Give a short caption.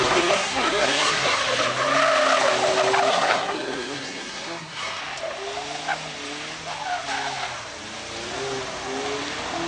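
Mazda Roadster (MX-5, ND) four-cylinder engine revving up and down, over and over, as the car is thrown through tight turns.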